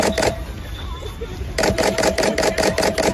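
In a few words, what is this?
camera shutter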